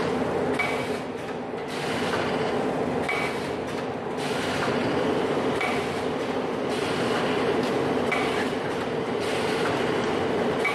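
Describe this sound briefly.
Vertical form-fill-seal atta packing machine with an auger filler and screw feed conveyor running.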